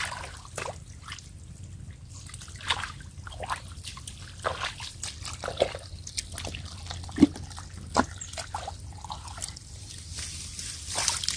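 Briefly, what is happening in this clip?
Wet mud squelching and shallow muddy water sloshing and trickling as hands and feet work through a paddy puddle, in irregular bursts.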